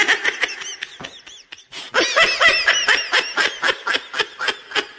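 High-pitched laughter in quick repeated bursts, about four or five a second. It eases off briefly a little before two seconds in, then goes on harder.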